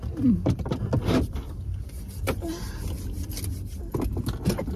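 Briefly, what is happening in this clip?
Steady low rumble of a car, heard from inside the cabin, with scattered short knocks and rustles of people moving in their seats.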